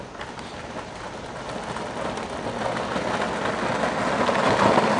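A small pedal go-kart's hard wheels rolling over a rough path: a gritty rumble and rattle that grows steadily louder as the kart comes closer.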